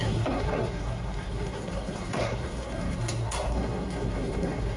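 Thick caldereta sauce simmering in a stainless steel pan on an electric hot plate, over a steady low hum, with a few sharp clicks, the loudest about two seconds in. The sound cuts out for an instant near the end.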